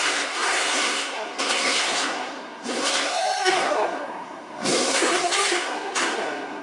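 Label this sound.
grinder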